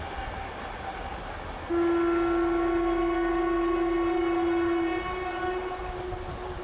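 Train horn sounding one long steady blast of about three seconds over the noise of a passing train, then trailing away fainter.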